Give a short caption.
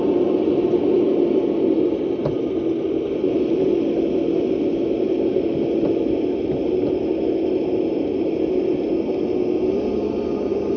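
Golf cart motor running steadily at low speed, heard from on board the cart.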